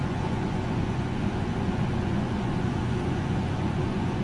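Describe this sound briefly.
Steady low mechanical hum, unchanging in level throughout.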